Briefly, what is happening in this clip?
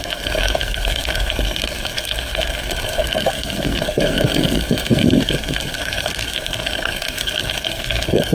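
Underwater ambience picked up by a camera held below the surface: a steady, muffled water noise with many faint scattered clicks.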